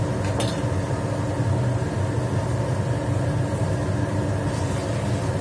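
Steady low mechanical hum with several steady tones, and one short clack about half a second in as a spatula works tofu in a frying pan.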